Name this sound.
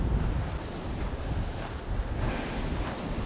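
wind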